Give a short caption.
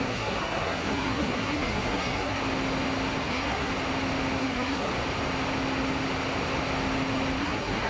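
MFD 1800 twin RC plane in flight.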